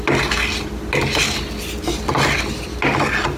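Wooden stick scraping and knocking against a small glass jar in short, irregular strokes, about five in four seconds, as a soft coconut oil and baking soda paste is scraped into the jar.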